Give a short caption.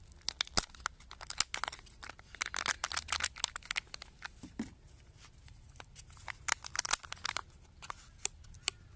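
Plastic wrapper of a Kinder Joy egg being peeled and torn off by hand: crinkling and crackling with many sharp clicks, in spells.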